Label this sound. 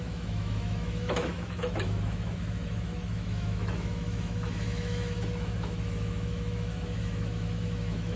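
excavator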